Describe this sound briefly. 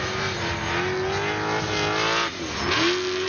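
Drift cars' engines revving hard and dropping back again and again, with their tyres squealing as the cars slide sideways through the corners.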